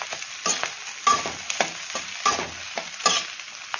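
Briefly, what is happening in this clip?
Chicken fried rice sizzling in a wok over a high flame while a metal spoon stirs it, with repeated irregular scrapes and clinks of the spoon against the pan over a steady frying hiss.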